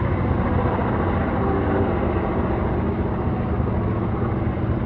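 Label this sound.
diesel locomotive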